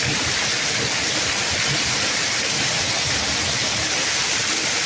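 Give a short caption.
Torrential rain pouring down steadily, with a soft low rumble now and then.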